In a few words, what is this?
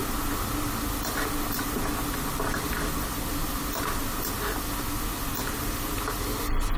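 computer mouse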